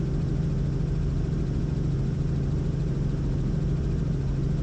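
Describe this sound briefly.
Helicopter engine and rotor running, a loud, steady low drone with several held tones and an even hiss that does not change.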